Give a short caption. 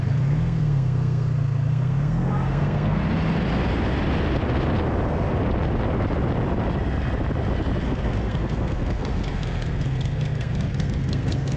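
Motorcycle engine running on the road under a steady rush of noise, its pitch rising and falling a few times as the throttle opens and closes.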